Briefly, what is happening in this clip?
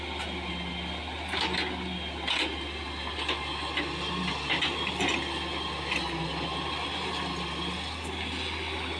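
Daewoo wheeled excavator's diesel engine running steadily under load as it digs and scrapes earth, with a few sharp clanks from the bucket and arm.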